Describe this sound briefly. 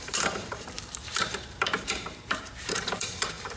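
Channel-lock pliers and steel brake-shoe hardware on a truck's drum brake clicking and clinking as they are handled, a series of sharp, irregular metal clicks.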